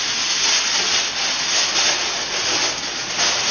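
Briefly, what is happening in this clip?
Aluminium foil crinkling as a sheet is pulled from its box and spread and pressed over a roasting pan: a continuous crackling rustle.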